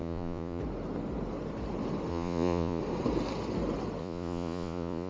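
Sea waves washing against the rocks of a jetty, a steady rush that swells briefly about two and three seconds in, with wind buffeting the microphone.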